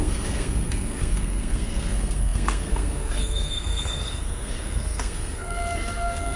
Niehler Hafen, Cologne, Germany - harbour, evening ambience
harbour Köln-Niehl, at water level, small waves hitting the body of a ship. a cricket. distant sounds of harbour work. heavy drones of a cargo train passing above me. quiet squeaking from the ship as it moves in the light breeze.
(Sony PCM D50, DPA4060)